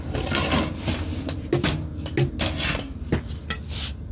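Cookware and utensils being handled while bread is made: a handful of sharp knocks and clinks, the loudest about two and a half seconds in, with brushing and scraping sounds between them.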